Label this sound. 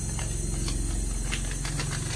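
plastic bag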